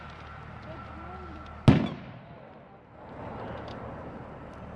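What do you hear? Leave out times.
Two skyrockets launching in turn. Each goes up with a brief rushing whoosh.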